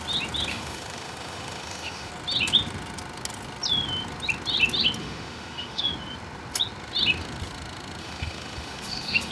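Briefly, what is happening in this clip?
Small birds chirping.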